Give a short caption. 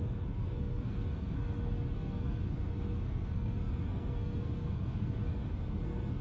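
Steady cabin rumble of a Boeing 757-300 on final approach, heard from a window seat over the wing: engine and airflow noise.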